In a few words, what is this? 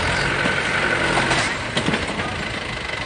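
tractor engine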